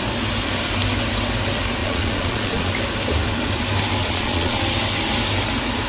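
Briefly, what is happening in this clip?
Chopped onions, garlic and green chillies sizzling steadily in hot oil in a pot.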